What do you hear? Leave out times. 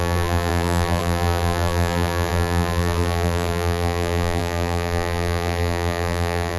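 York air-conditioning condenser running: a steady rush of air from the outdoor fan with a low rumble and a faint steady hum. The unit is low on R22 refrigerant and is running while being charged with gauges attached.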